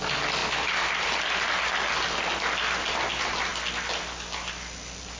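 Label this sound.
applause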